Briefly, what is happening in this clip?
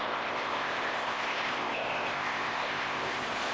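Express passenger train rolling along the track: a steady rushing noise of wheels on rails, with no horn or engine note standing out.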